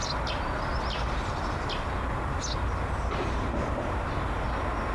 Nautilus, Dnipro, Ukraine - Nautilus - Outdoors [Dnipro]